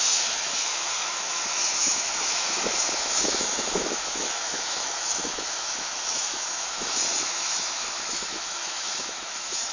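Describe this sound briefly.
CLAAS combine harvesters running while cutting grain.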